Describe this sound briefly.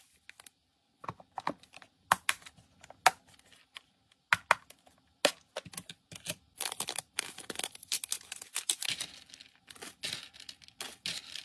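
Thin plastic zip-lock bags crinkling in the hands, with small hard tablets clicking against a plastic scoop and box as they are scooped up and dropped into the bags. The crinkles and sharp clicks come in irregular clusters.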